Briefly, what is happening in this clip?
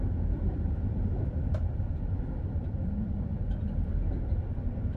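Konstal 105Na tram running along the track, heard from the driver's cab.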